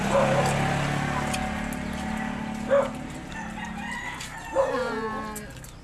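A rooster crowing several times, over a steady low hum that fades out a little past the middle.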